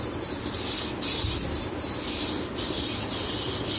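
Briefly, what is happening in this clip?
Blade of a Master Kuo GL-500 tuna knife rubbed back and forth on a 600-grit Chosera sharpening stone: a steady, rhythmic scraping of steel on stone as the edge is worked.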